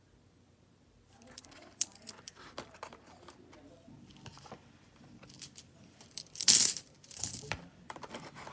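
Polished stone runes being handled and lifted out of their fitted box tray: small clicks and taps of stone with packaging rustle, starting about one and a half seconds in. The loudest, a short rustle, comes about seven seconds in.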